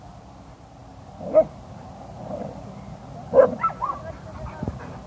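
Dogs at play: two sharp barks about two seconds apart, the second followed by a few short higher yips.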